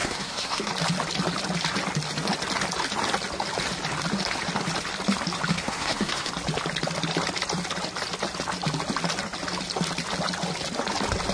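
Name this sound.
pond fountain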